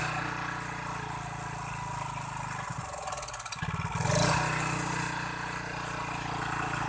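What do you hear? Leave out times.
Small portable generator's single-cylinder OHV petrol engine starting and running.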